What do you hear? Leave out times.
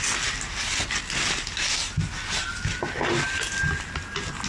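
A gloved hand rubbing old grease off a driveshaft's CV joint with a rag: soft, wet wiping and smearing strokes with a few light knocks.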